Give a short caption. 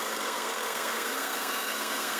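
The 48-cylinder Kawasaki-based motorcycle engine is being started with an auxiliary donkey engine. A brief first attempt dies away.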